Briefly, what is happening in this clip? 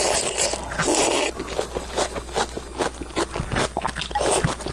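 Close-miked slurping of noodles and chewing, full of quick wet clicks and smacks.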